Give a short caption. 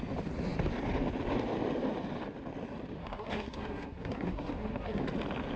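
Trek Slash full-suspension mountain bike riding fast downhill. Wind rushes over the action-camera microphone, and the tyres and frame keep up a constant rumble and rattle over snow and dirt, broken by frequent short knocks from bumps.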